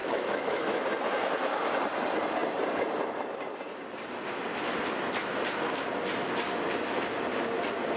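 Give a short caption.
A long double-stack intermodal container train rolling past at speed.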